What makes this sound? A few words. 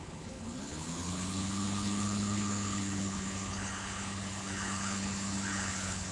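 motor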